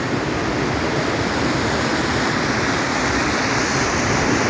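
Sea surf breaking and washing over a sandy beach: a steady rushing noise.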